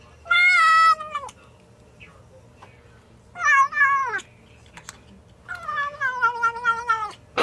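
Kitten meowing three times: a short falling meow, a second rising then falling, and a long wavering one. Two short sharp clicks follow near the end.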